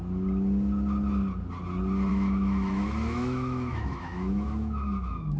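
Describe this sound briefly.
Drift car engine revving up and down over and over as the throttle is worked through a drift, with tyres squealing and skidding.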